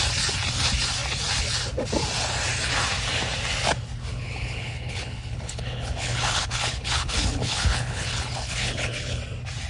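Paper towel rubbing over the painted metal rim of a lawn mower wheel in quick, uneven wiping strokes; the rubbing lets up for about two seconds midway, then starts again.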